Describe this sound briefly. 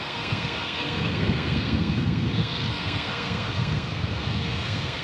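Bombardier CRJ regional jet's twin rear-mounted turbofans at takeoff thrust as it lifts off and climbs out.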